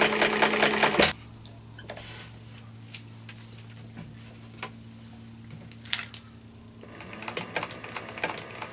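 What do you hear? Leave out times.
Industrial sewing machine running at speed in a zigzag stitch, a fast even needle ticking over its motor hum.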